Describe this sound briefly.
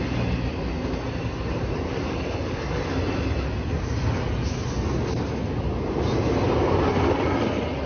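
Intermodal freight train's double-stack container and trailer cars rolling past at speed: a steady, loud rumble of steel wheels on the rails that swells louder a few times as cars go by.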